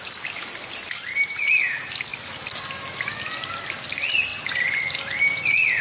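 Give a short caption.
Outdoor ambience.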